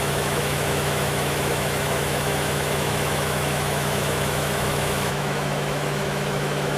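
Toyota Sienna's engine idling with a steady, even hum. A hiss over it drops away about four and a half seconds in.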